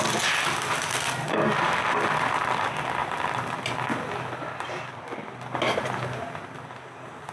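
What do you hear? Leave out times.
Butter sizzling on a hot nonstick tawa as a kulcha toasts in it, with scattered clicks and knocks against the pan.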